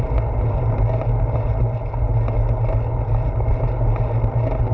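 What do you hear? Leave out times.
Bicycle ride on a concrete path heard through a handlebar-mounted GoPro Hero 4: a steady, loud rumble of wind and road vibration, with scattered small ticks.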